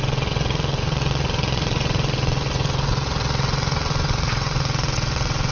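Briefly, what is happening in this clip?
Small engine running steadily at a constant speed, as one driving a water pump to drain a fishpond.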